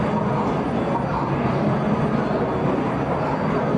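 Arcade din: a loud, steady wash of noise from the game machines and the crowd around them.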